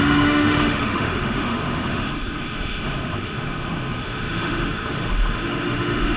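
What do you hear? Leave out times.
Dirt bike engine heard close up from on board under hard throttle.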